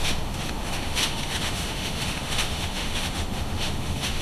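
Wind buffeting the microphone: a steady low rumble, with irregular rustling crackles over it several times a second.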